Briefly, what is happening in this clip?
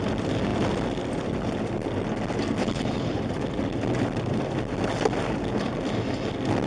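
Cabin sound of a Skoda Yeti 1.8 DSG driving fast on a snow-packed, icy track: a steady rumble of tyres over rutted snow mixed with engine noise.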